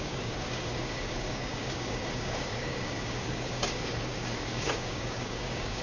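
Steady low machine hum of kitchen equipment running, with a few faint clicks about three and a half and four and a half seconds in as raw chicken pieces are pressed onto a shawarma spit.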